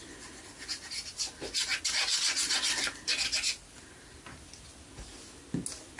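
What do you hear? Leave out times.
Sliding paper trimmer cutting white cardstock.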